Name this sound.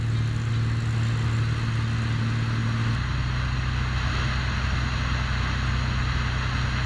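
airplane engine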